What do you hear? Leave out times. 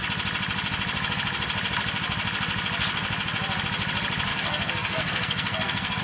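An engine idling steadily.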